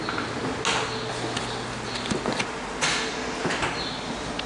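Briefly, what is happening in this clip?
Footsteps on hard floors and the knocks and clicks of doors being handled.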